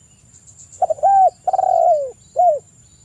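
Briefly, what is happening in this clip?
Spotted dove (tekukur) cooing.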